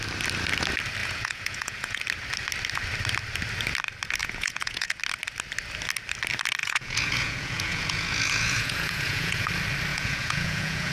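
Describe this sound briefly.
Heavy rain striking a motorcycle-mounted camera, a dense irregular crackle of drop hits.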